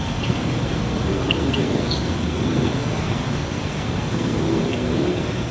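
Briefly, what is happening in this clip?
Outdoor ambience: a steady hiss with faint, scattered short high chirps.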